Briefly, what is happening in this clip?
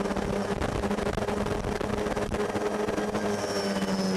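Electric golf cart's D&D 12 hp separately excited DC motor and drivetrain whining at speed while pulling a 500 lb trailer, over a loud rushing noise.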